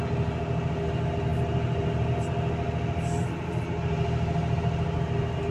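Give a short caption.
Excavator's diesel engine and hydraulics running steadily under load as the bucket digs, lifts and swings.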